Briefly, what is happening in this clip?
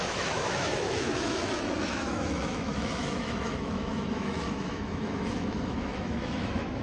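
Tomahawk cruise missile launching from a warship.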